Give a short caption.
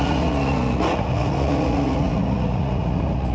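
NASCAR Whelen Euro Series stock car's V8 engine heard from inside the cockpit at racing speed. The revs climb through the gears with a brief break at each upshift.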